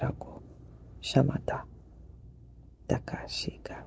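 A woman whispering in three short breathy bursts, with quiet pauses between them.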